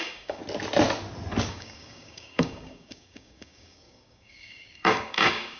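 Makeup items being handled: a string of sharp clicks and knocks as compacts, a drawer and brushes are picked up and set down, with a louder pair of knocks near the end.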